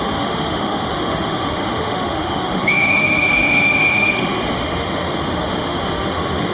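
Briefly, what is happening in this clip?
Steady hum and rush of a railway station platform, with an electric locomotive-hauled train standing at the platform.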